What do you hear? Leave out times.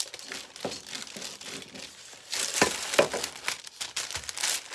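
Paper crinkling and rustling under hands and a wooden rolling pin as pie dough is rolled out, uneven and scratchy.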